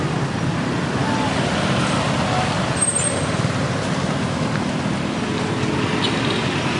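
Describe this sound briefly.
Steady road-traffic rumble, with a few faint, brief high chirps over it.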